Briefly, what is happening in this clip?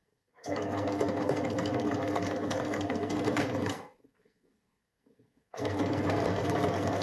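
Domestic electric sewing machine running a tight zigzag stitch in bursts.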